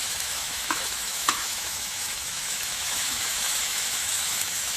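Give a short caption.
Food sizzling in a sac tava pan: a steady frying hiss with a few sharp pops.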